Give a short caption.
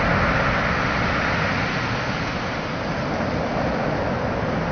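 Sea waves breaking and washing up a shingle beach.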